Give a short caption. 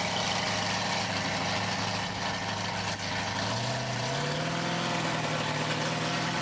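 Twin-turbocharged 383 cubic inch V8 of a VH Holden Commodore drag car running loudly.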